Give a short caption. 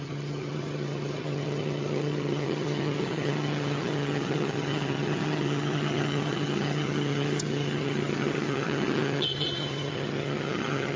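Passing motor traffic: vehicle engines running, their pitch slowly rising and falling as they come and go.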